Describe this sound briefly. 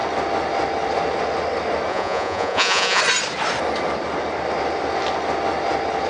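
Freight cars rolling past close by: a steady rumble and clatter of steel wheels on the rails.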